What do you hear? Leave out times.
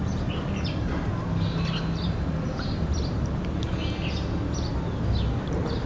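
Small birds chirping on and off in short high calls over a steady low hum, with a few faint clinks of a steel ladle in a glass bowl as curry is served.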